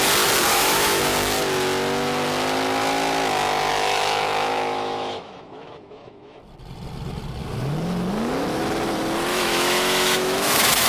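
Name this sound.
race car engine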